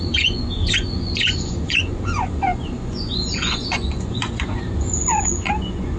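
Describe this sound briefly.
Pet budgerigars chirping softly: a scattered run of short, quick chirps and little warbling squeaks.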